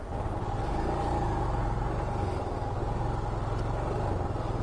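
Motorcycle engine running steadily under a continuous rush of noise as the bike rides into a fast-flowing stream crossing.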